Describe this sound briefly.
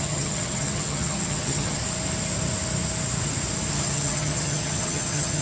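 Steady forest ambience: a constant high-pitched insect drone over an even low hiss and rumble.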